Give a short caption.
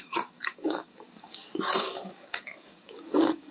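Close-up crunching and chewing of ice chunks coated in matcha and milk powder, a dense run of irregular crisp crunches.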